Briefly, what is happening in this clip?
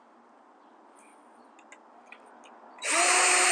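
Cordless drill with a cut-off Allen wrench as its bit, run on low speed to back out the bike's stem screws.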